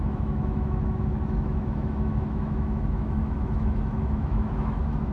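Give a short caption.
Cabin sound of a MAN A23 articulated city bus under way: the drivetrain runs steadily with a low rumble and a few held tones, mixed with road noise.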